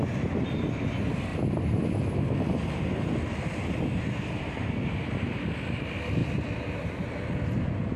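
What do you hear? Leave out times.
Steady city road traffic: the mixed rumble of passing cars, motor scooters and buses, with a few brief high-pitched tones now and then.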